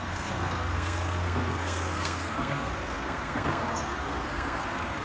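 Outdoor ambience: a steady hiss with scattered short, high chirps. A low hum stops about two seconds in.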